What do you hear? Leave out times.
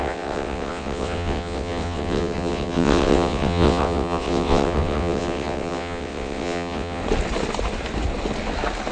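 Mountain bike riding down a dirt trail: a steady rush of wind on the action camera's microphone and rolling tyre noise, with frequent small knocks and rattles from the bike over the rough ground.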